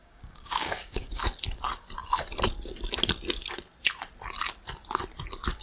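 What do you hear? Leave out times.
Close-miked biting and chewing of McDonald's Spicy Chicken McNuggets: the crisp breaded coating crunches in rapid crackles.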